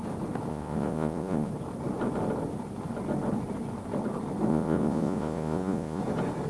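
Steady rumbling and rattling of an old single-person cage lift carrying its rider up the cable, with small irregular clatters throughout.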